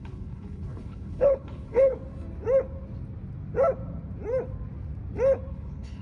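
A dog barking six times in short, sharp barks. They begin about a second in and come roughly half a second to a second apart.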